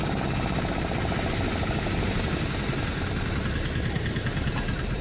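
A motor running at idle with a rapid, even pulse that fades away over the first two or three seconds, over the steady rush of breaking surf.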